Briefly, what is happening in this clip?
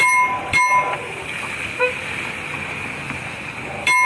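KLD electromechanical level-crossing warning bell striking its metal gongs.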